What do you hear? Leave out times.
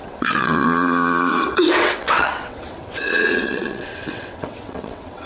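A woman burping into the neck of a latex balloon to inflate it: two long, loud burps.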